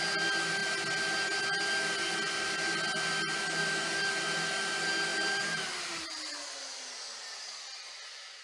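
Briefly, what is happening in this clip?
Handheld corded electric drill spinning up and running steadily while drilling a tap hole into a metal bar.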